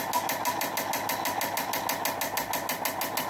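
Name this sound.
chart recorder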